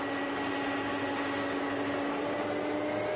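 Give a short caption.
Delta Boeing 767's twin jet engines spooling up to takeoff thrust.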